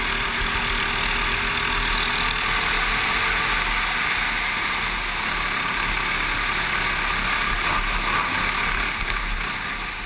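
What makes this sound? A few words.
kart engine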